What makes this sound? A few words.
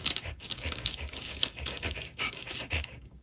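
dog eating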